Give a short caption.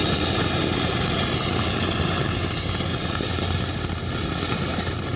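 Ground fountain fireworks spraying sparks.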